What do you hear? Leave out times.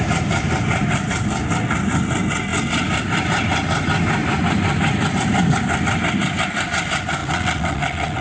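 Diesel train engine running steadily, an even drone.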